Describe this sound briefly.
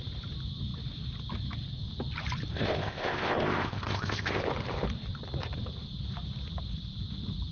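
Steady high-pitched chirring of night insects.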